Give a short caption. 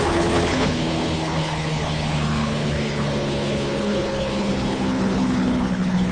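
Ducati Multistrada 950's L-twin engine running hard on a dyno through a Delkevic tri-oval stainless steel silencer with de-cat pipes and the noise-suppressing baffle removed.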